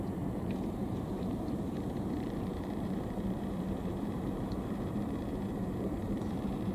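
Steady low outdoor rumble with a faint steady hum underneath and a few faint ticks; no bird calls stand out.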